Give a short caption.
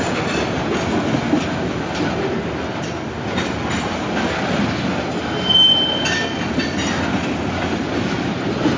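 Freight train of covered hopper cars rolling past, wheels clicking steadily over the rail joints.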